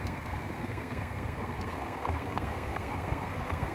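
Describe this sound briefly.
Steady rushing wind noise on a phone's microphone as a bicycle descends fast down a mountain road.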